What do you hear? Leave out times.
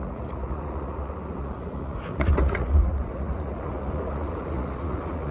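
Steady wind and small waves lapping against a concrete seawall.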